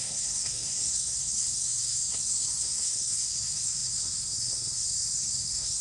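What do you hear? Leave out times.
Steady high-pitched drone of a forest insect chorus, unchanging throughout.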